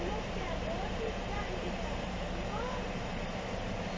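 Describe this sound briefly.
Diesel engine of heavy construction machinery running steadily at a constant low hum while a 12-tonne pump shaft hangs from it and is lowered.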